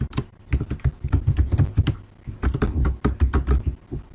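Computer keyboard being typed on: about a dozen quick, sharp keystrokes in two fast runs with a short pause between them, stopping about four seconds in.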